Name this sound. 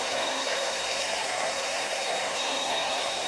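router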